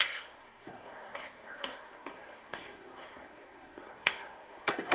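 Stirring utensil scraping and knocking against a cast iron dosa tawa while mixing thick masala puree, giving sharp, irregular clicks, about eight in a few seconds.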